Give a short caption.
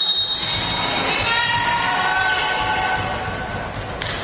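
Indoor volleyball match: repeated thuds of the ball and players' feet on a wooden court.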